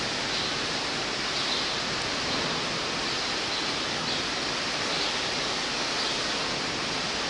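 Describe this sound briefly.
Steady, even background hiss with no distinct splashes or calls.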